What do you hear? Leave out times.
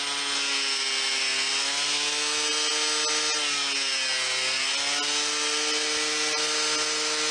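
Electric angle grinder cutting into a solid oak axle-tree, guided along a track.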